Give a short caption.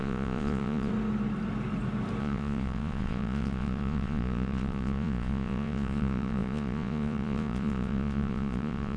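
A car's engine running steadily under way, a constant drone with road noise underneath.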